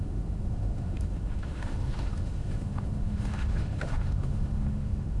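Steady low rumble of wind and shallow water around a wading angler, with a faint steady hum and a few light splashes or clicks near the middle.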